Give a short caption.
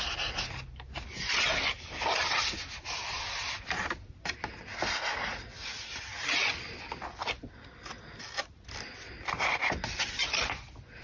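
Watercolour paper pages of an A5 Moleskine sketchbook being turned and pressed flat by hand: stiff paper rustling and rubbing, with several sharper flicks as pages flip over.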